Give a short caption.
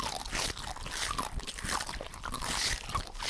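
Loud crunching and scraping eating sounds, a monster biting and chewing through crisp food.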